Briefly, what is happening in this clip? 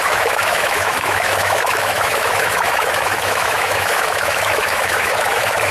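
Water running and trickling steadily, a continuous stream sound without pause.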